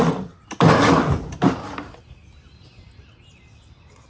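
Countertop blender pulsed three times in quick succession over about two seconds, chopping roasted tomatoes, onion and jalapeno into salsa and stopping short so the salsa stays chunky. Faint bird chirps follow.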